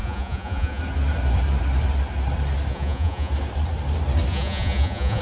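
Manchester Metrolink Bombardier M5000 trams running past at close range: a steady low rumble, with a brief rattle near the end.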